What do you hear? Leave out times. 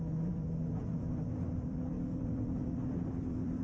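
Fishing boat's engine running steadily under way, a constant low drone of several tones over the rush of water and wind.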